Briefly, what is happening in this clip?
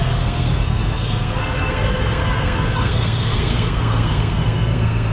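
Busy city street traffic: a vehicle engine runs steadily close by amid the general din of the road.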